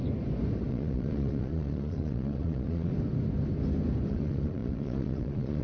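Steady low rumble of a car driving at highway speed, heard from inside the cabin: tyre and engine noise on the road.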